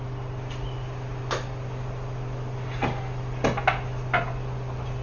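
About six light, sharp knocks of a knife and a wooden cutting board against each other and the countertop as the cake is cut and the board is turned. The sharpest knock comes near the end, and a steady low hum runs underneath.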